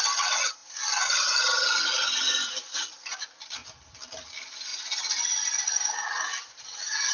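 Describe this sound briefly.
Roughing gouge cutting a spinning wooden staircase spindle on a wood lathe.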